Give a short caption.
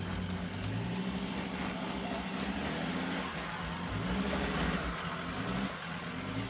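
Troller 4x4's diesel engine revving up and down under load as it crawls up a steep rutted dirt climb.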